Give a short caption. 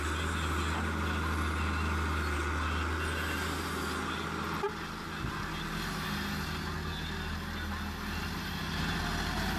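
Diesel engines of a wheeled excavator and a Massey Ferguson tractor running steadily.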